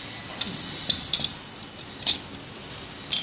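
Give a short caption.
Irregular sharp clicks and clinks of small metal screws, a hex driver and carbon-fibre and aluminium frame parts knocking together and against the workbench as an RC model frame is put together, over a steady background hum.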